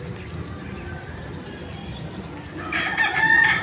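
A rooster crows once, starting near the end, a loud pitched call lasting about a second and a half over a low rumble.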